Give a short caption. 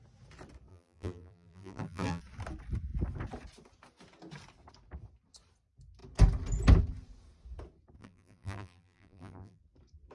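Irregular knocks, thumps and rustling from a handheld phone being handled and carried, in several loud clusters with quieter gaps between.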